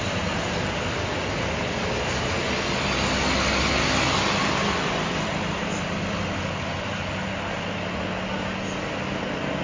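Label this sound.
jet engine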